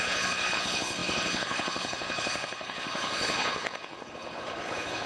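Rotors of several helicopters in formation flight, a Bell AH-1 Cobra, a Bell 206 and two Robinson R44s, giving a rapid, even thudding over a steady high whine. The sound eases a little about three and a half seconds in.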